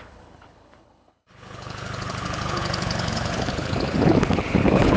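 Old Ural sidecar motorcycle's flat-twin engine running with a fast, even pulsing. It cuts in after a brief silence about one and a half seconds in and grows steadily louder.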